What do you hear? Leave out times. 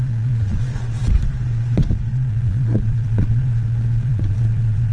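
A loud, steady low hum from a running machine, with scattered short taps and knocks of a butcher knife cutting and trimming a polar bear paw on a cardboard-covered board.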